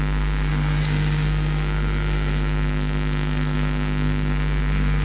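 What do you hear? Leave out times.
Steady electrical mains hum, a low buzz made of several even tones, with a few faint ticks now and then.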